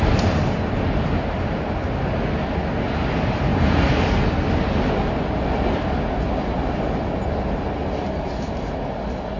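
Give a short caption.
Inside a moving passenger train.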